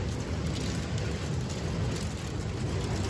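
Hail and heavy rain pelting a wooden balcony deck and window glass: a dense, steady patter with a low rumble underneath.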